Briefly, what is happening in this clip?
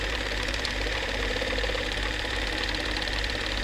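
Film projector running: a steady, fast mechanical clatter over a constant low hum.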